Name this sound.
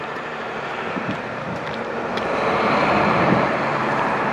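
vehicle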